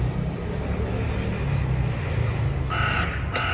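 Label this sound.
bird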